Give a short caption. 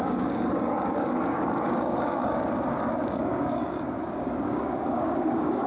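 Helicopter flying overhead.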